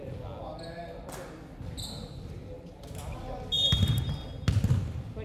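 Basketball bounced twice on a hardwood gym floor, heavy thuds about three and a half and four and a half seconds in that echo in the large hall.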